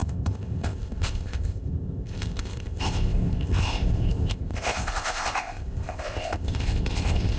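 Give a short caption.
Crispy fried chicken breading crackling and crunching as gloved hands tear it apart and press it into a bun, with scraping against the cardboard box. A steady low hum runs underneath.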